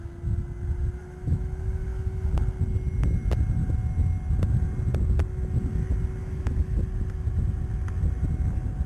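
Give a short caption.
Radio-controlled model helicopter whining.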